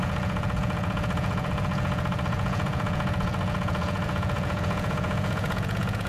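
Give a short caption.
Two-wheel walking tractor's single-cylinder diesel engine running steadily while it drives a rotary tiller through dry soil.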